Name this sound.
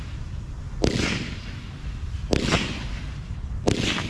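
firework cake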